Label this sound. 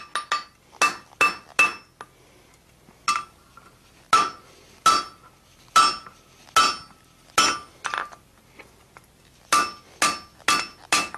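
hammer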